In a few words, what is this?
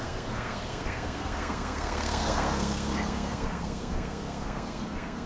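road traffic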